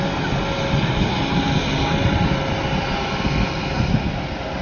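Diesel engine of a Kobelco SK200 hydraulic excavator running in a steady low drone as it digs mud out of a river channel, with a short knock right at the start.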